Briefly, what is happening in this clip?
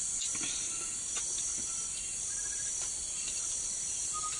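Steady high-pitched chorus of night insects, crickets among them, with short faint chirps here and there.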